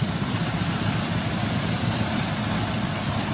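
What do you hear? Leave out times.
Gatra compact rice combine harvester running steadily as it drives through and cuts standing rice.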